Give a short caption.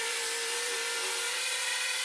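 Handheld concrete grinder with a dust-extraction shroud and vacuum, grinding the surface of a concrete slab to prepare it for a calcium chloride moisture test.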